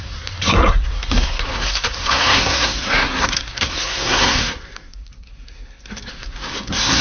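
A large box wrapped in plastic stretch wrap being handled and shifted, with a thump about half a second in, rustling after it, and another burst of rustling near the end.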